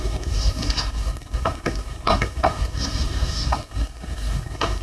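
Chrome fidget spinner spinning down to a stop on a wooden table, with five or six light, sharp clicks and taps from the spinner and toys being handled. A low steady hum runs underneath.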